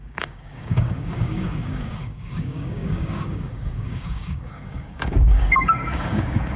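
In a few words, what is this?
power window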